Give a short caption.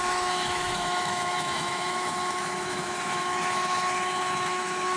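Bosch UniversalGardenTidy 3000 electric leaf blower-vacuum running in suction-and-shredding mode, drawing leaves into its collection bag: a steady motor-and-impeller whine.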